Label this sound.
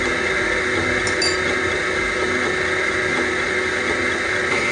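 stand mixer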